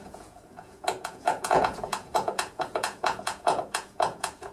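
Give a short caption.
Thin wooden strips and a wooden disc being handled and shifted by hand: irregular knocks and clatter of wood on wood.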